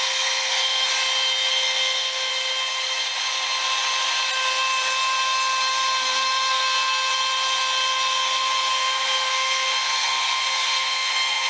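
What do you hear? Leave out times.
Handheld trim router running at full speed and cutting into wood: a steady high motor whine over the rough hiss of the bit chewing through the boards.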